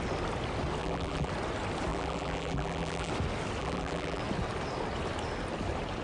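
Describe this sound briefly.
Stream flowing over rocks, a steady trickling rush, with scattered soft footsteps and snaps as someone walks over frozen, snowy ground.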